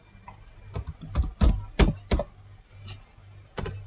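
Computer keyboard typing: about a dozen separate keystrokes, bunched between one and two and a half seconds in, as a word is deleted and retyped in capitals.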